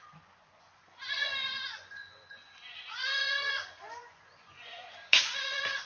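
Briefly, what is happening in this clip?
A flock of sheep and goats bleating, several separate quavering calls one after another.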